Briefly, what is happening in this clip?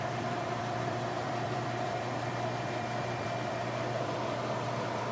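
Landis LCHH plain hydraulic cylindrical grinder running under power: a steady machine hum with a low tone and a faint high tone.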